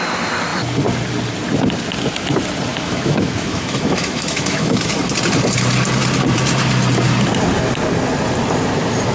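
Cabin noise of a moving car: steady road and engine noise with a low engine drone, broken by several sharp knocks and thumps.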